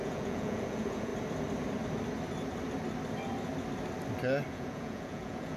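Steady machine hum from the Icon laser base unit's cooling system running, with several steady tones in it.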